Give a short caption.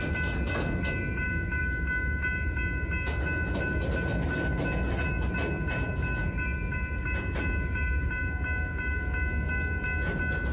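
Freight train of covered hopper cars rolling through a grade crossing.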